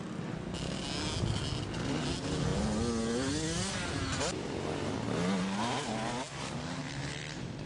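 Small youth dirt bikes riding, more than one engine heard at once. Their pitch climbs and drops again and again as the riders twist the throttle and shift.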